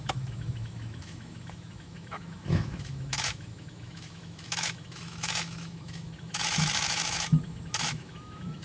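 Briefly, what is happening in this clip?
Camera shutters clicking in short bursts.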